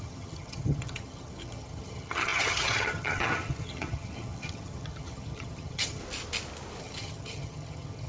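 PVC pipe pieces and plastic T-fittings being handled and set down on a glass tabletop. There is a dull knock about half a second in, a rustling scrape with a sharp plastic click around two and a half seconds in, then a few light clicks.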